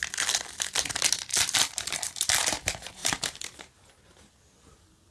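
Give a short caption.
Foil wrapper of a Yu-Gi-Oh! booster pack crinkling as it is torn open and the cards are slid out.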